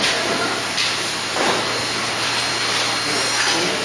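Steady hiss of background noise in a factory assembly room, with a few faint clicks as small parts are handled at the bench.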